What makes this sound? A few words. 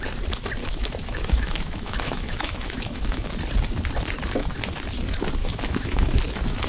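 birds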